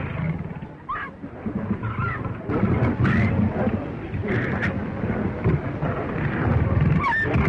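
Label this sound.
big cat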